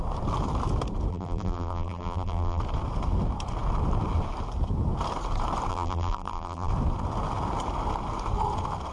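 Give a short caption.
Giant Reign mountain bike rolling fast down a loose, rocky dirt trail: a rough rumble and rattle of the tyres and bike over stones, mixed with wind on the microphone.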